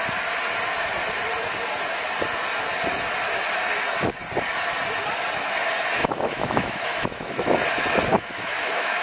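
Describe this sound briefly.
LNER A4 Pacific steam locomotive No. 60009 Union of South Africa standing in steam, with a steady hiss of escaping steam that dips briefly now and then.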